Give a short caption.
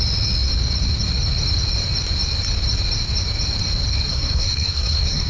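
Steady nighttime insect chorus: an unbroken, high, cricket-like trill over a low background rumble.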